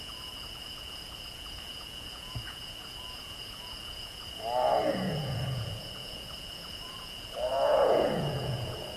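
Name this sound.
tiger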